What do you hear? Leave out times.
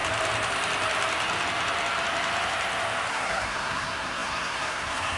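Proto 2000 GP20 model diesel locomotive running steadily on a model railroad with a train of freight cars.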